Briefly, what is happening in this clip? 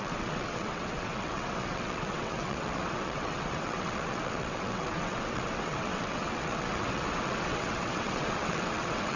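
Heavy pouring rain with wind: a loud, steady, even rush of noise with no breaks.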